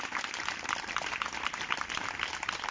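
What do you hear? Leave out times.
Audience applauding.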